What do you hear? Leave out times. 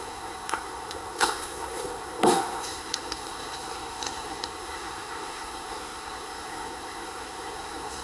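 A few sharp knocks of split wood pieces being handled and set down.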